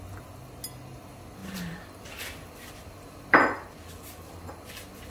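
Kitchen clatter as cubes of white radish are dropped from a ceramic bowl into a stainless steel pot of broth: a few light clinks, then one sharp knock about three and a half seconds in.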